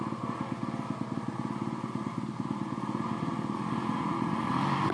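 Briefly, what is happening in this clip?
Pit bike engines: one idling with a steady pulse.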